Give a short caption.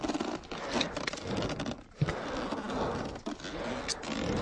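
Irregular scraping and crunching on loose dirt and stones, with scattered knocks, as a heavy motorcycle stuck on a rough off-road climb is worked along by hand.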